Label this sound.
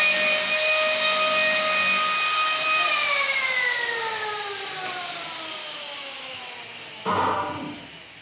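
power tool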